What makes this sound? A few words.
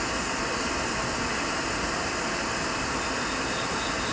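torch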